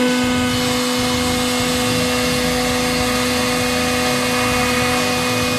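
Hydraulic press pump and motor running: a steady hum over a noisy rush. The hum stops near the end while the rush carries on.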